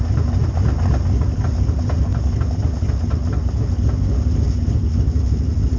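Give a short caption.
Dirt late model race car's V8 engine running at low speed, a steady deep rumble heard from inside the cockpit.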